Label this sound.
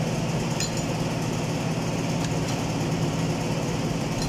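transmission parts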